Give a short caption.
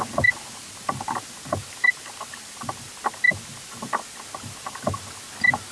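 Irregular small knocks and clicks on a kayak as fishing hook and line are handled, with water lapping against the hull.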